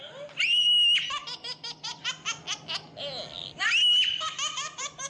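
High-pitched laughter: a shrill squeal, then rapid giggles at about six a second, and the same squeal and giggles again about three seconds later.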